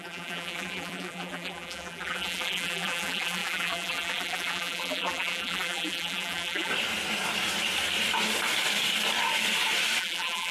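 Boiled eggs frying in hot oil in a kadai, sizzling and spattering. The sizzle starts faint and grows louder from about two seconds in, as more eggs go into the oil.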